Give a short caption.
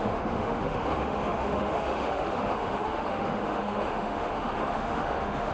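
Class 46 'Peak' diesel locomotive D182 (46045).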